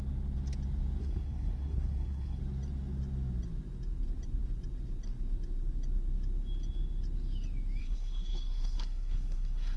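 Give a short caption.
Car engine and tyre rumble heard from inside the cabin while driving.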